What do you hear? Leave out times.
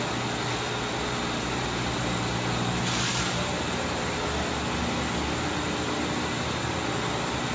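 Glass edging and polishing machine running with a steady mechanical hum and a high whine as a mirror sheet is fed through for edge grinding.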